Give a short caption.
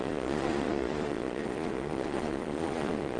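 R46 subway train accelerating along the track.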